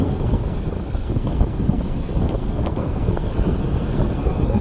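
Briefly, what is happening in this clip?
Motor scooter riding along a gravel road: a steady low rumble of the engine and tyres on loose stones, mixed with wind noise on the microphone.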